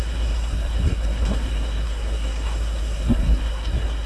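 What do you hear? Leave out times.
Blustery wind buffeting the microphone, with scattered knocks and thumps from handling the gyrocopter as a passenger climbs into the front seat.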